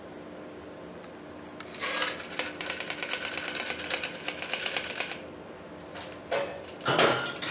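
Ice rattling rapidly inside a metal cocktail shaker tin for about three and a half seconds while the last of a shaken cocktail is double-strained through a strainer. Near the end come two or three loud metal clanks as the bar tools are set down.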